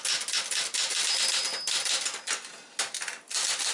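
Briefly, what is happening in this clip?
Fast, steady typing on a 1974 Adler J5 manual portable typewriter: rapid clacking of the typebars striking the platen, broken by a few brief pauses.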